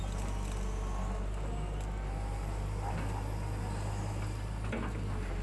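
Hitachi hydraulic excavator's diesel engine running steadily, heard from the operator's cab, with a sharp knock about five seconds in and a lighter one near the end as the boom and bucket work.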